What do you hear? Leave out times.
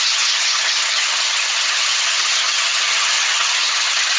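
Flour-coated chicken wings deep-frying in hot oil, a loud, steady sizzle.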